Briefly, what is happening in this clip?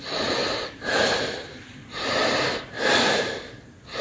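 Breathing close to a phone's microphone.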